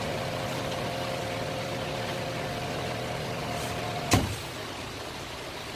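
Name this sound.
motor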